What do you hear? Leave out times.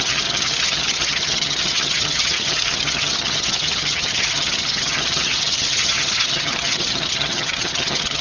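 Steady wind rush over the microphone of a motorcycle at cruising speed, with the Yamaha MT-07 Tracer's 689 cc parallel-twin engine running evenly underneath.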